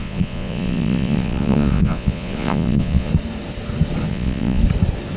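Dirt bike being wrestled through a rocky gully: irregular sharp knocks and clacks of the bike and its plastics striking the rocks, about half a dozen, over a faint low hum.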